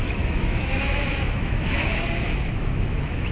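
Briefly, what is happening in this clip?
Wind rumbling on the microphone, over the thin, wavering whine of a small quadcopter's motors and 6-inch three-blade propellers as it flies off, rising and falling with the throttle.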